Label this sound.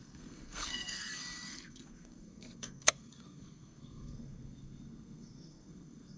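kayak paddle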